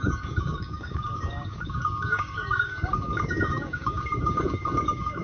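Flock of sheep and goats bleating on and off, with the calls coming at scattered moments.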